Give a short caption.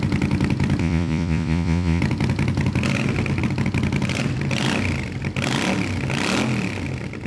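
1980 Honda CX500's liquid-cooled 90-degree V-twin, just started, idling steadily through its cut-down stock headers and aftermarket Emgo mufflers. Past the midpoint it is blipped several times in quick succession, each rev rising and dropping back to idle, with the sound bouncing off a nearby fence.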